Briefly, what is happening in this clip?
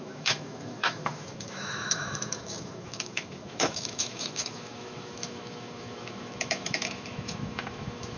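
Scattered small metallic clicks and clinks of a hand nut driver working the bolts on the water-pump housing of an outboard lower unit.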